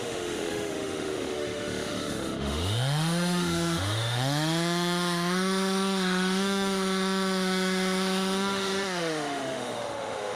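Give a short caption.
Two-stroke gas chainsaw running loud. It revs in short bursts.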